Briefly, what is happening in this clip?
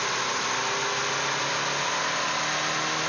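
Car-factory production-line machinery: a steady hiss with a motor whine rising slowly in pitch.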